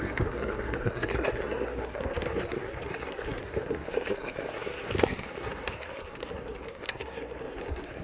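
Electric scooter riding over brick paving: a steady motor whine that sinks a little in pitch near the end, over the rumble and rattle of the wheels, with a couple of sharp knocks, the loudest about four and a half seconds in.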